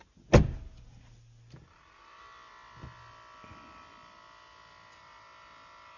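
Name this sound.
air suspension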